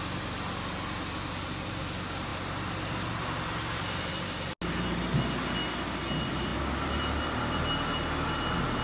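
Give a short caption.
CNC wood router's spindle running with a steady high whine as its cutter routes a pattern into a board.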